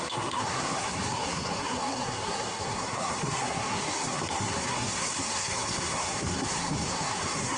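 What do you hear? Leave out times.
Sur-Ron X electric dirt bike being ridden.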